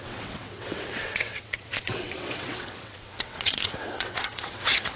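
Scattered small metallic clicks and taps of a bolt with a new washer and a nut driver being fitted to the sump's oil filter housing, with a short flurry of clicks a little before the four-second mark. A low steady hum sits underneath.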